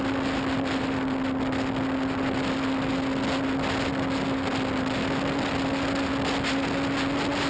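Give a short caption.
Electric motor and propeller of a ParkZone F4U Corsair RC plane in flight, heard from a GoPro on its fuselage.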